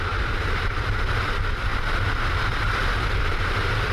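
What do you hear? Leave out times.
Wind rushing over a GoPro Hero 3's microphone on a fast downhill ski run at about 78 km/h: a steady rush with a heavy low rumble and a higher hiss.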